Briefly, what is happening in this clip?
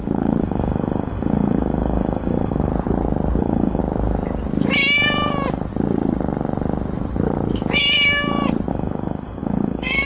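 Kittens mewing: seven short, high-pitched mews, each falling in pitch, the last three louder and higher. Under them runs a steady, pulsing low purr.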